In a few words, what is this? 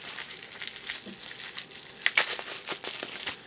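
bubble wrap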